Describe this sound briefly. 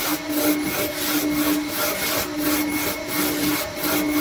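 UV flatbed printer printing, its printhead carriage shuttling back and forth over the bed.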